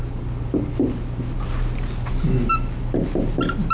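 Dry-erase marker writing on a whiteboard: faint scratching with several short squeaks of the felt tip, more of them near the end.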